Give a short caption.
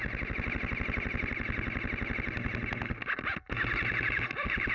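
Airsoft rifle firing on full auto in long sustained bursts, a rapid even stream of shots. There are four main bursts.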